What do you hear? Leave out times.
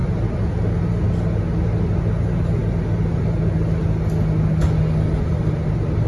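Scania K230UB bus's rear-mounted diesel engine running at low revs in slow, stop-start traffic: a steady low hum heard from inside the passenger cabin.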